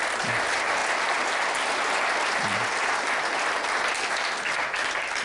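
Audience applauding: many hands clapping at once in a steady patter, which thins out near the end.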